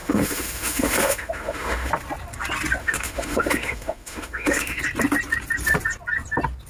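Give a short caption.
Plastic grocery bags crinkling and rustling as vegetables and packets are handled and set into a plastic rack, in short irregular bursts.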